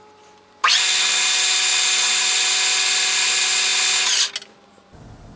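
Metal lathe running under power: a steady whine with many tones. It starts abruptly about half a second in and stops abruptly about three and a half seconds later.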